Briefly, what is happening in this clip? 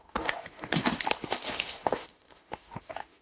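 Cardboard trading-card box and its packaging torn open and handled by hand.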